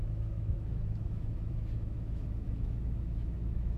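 Steady low engine hum and road rumble heard from inside the cab of a moving car.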